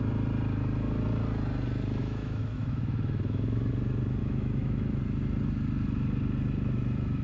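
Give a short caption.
ATV (quad) engine running steadily under way on a dirt trail.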